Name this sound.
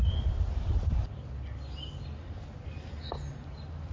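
hatchet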